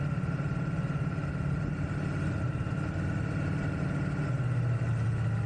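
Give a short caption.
Ducati Multistrada V4S's V4 engine running at low revs.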